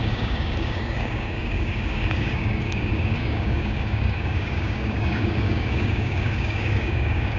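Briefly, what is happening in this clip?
Steady low outdoor rumble, mostly wind buffeting the microphone.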